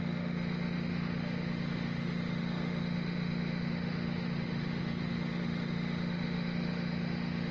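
A small engine running steadily with an even, unchanging hum.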